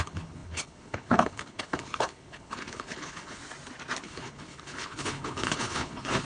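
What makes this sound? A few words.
plastic pots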